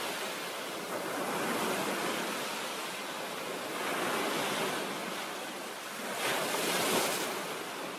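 Ocean waves washing in, the surf swelling and falling back about three times.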